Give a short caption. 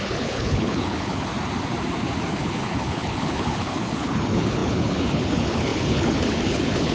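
Fast, turbulent mountain river rushing over a rocky bed.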